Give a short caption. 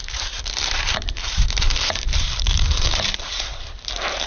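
Knife crunching and cracking through the crisp baked crust of an oven-baked pilaf, with irregular crackles and scrapes of the blade and spatula against the crust and the wooden board.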